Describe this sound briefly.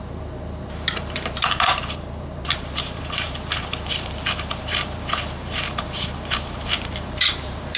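Small, irregular clicks and clacks of a mechanical keyboard being assembled: a screwdriver and fingers working among the switches and the aluminium plate in its metal case.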